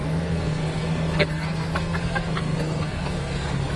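2004 Jeep Wrangler Rubicon's 4.0-litre straight-six running at a steady pitch while crawling over soft dirt in four-wheel-drive low, heard from inside the cab. A few light rattles come about one and a half to two and a half seconds in.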